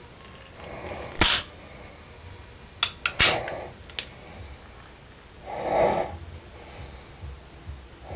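Metal clicks from a Webley Mk VI airsoft CO2 revolver being handled as its top-break action is swung closed over a loaded cylinder. One sharp, loud click comes about one and a half seconds in, then a quick cluster of clicks around three and a half seconds, and a softer, brief rubbing sound near six seconds.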